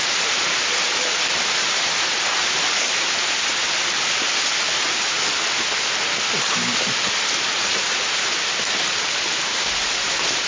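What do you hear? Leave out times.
Steady rushing hiss of falling water from a waterfall, with a few faint clicks.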